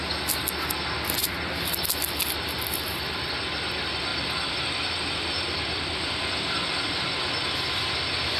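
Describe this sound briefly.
Train running.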